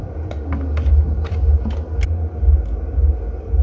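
Low, pulsing rumble with several light clicks and taps as a hand handles the phone and the USB current meter.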